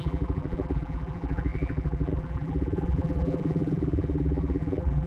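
Motorcycle engine running at low speed with a steady, even pulsing beat as the bike rolls slowly over rough ground, with a few soft knocks.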